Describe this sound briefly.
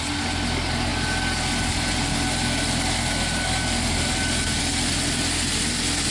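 Kubota M4D-071 tractor's four-cylinder diesel idling steadily at about 1000 rpm while its loader-mounted hydraulic rotary broom spins, the bristles sweeping and flinging gravel.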